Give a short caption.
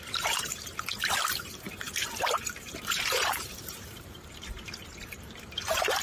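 Water dripping and trickling over rock into shallow water.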